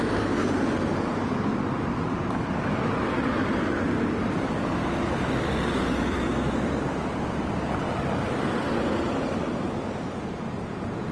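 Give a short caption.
Road traffic passing, with a low engine rumble.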